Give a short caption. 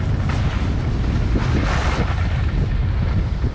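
Wind buffeting a GoPro's microphone at skiing speed, a constant low rumble, with the hiss of skis sliding and scraping over packed snow.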